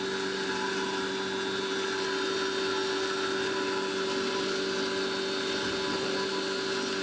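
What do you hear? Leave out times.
Wooden-cabinet domestic flour mill (atta chakki) grinding wheat into flour: a steady electric motor hum with the even noise of the grinding.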